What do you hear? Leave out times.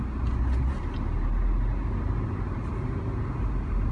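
Car heard from inside the cabin while driving slowly: a steady low engine and tyre rumble.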